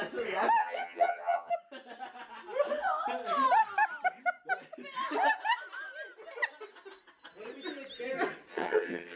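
Several people laughing hard and crying out over one another, with a woman's high shrieks among the laughter.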